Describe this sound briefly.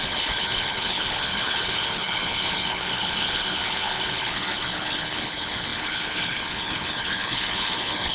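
Sawmill band saw running steadily as its blade rips lengthwise through an acacia log: a constant machine hum under a high hiss.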